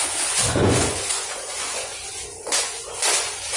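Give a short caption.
Plastic packaging crinkling and rustling as a parcel is pulled and cut open by hand.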